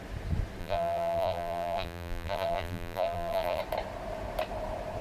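Clicks of the uSDX transceiver's buttons and knob being worked to change band. A steady tone from the radio cuts in about half a second in, drops out and comes back between the clicks, and runs on more faintly toward the end.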